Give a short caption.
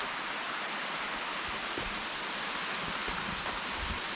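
Steady rushing of Hungarian Falls, a waterfall pouring down a drop of 60 to 70 feet, heard from its rim.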